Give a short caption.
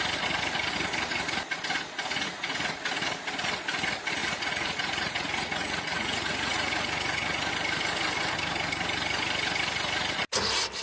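Engine sound of a toy remote-control excavator, running steadily like an idling diesel.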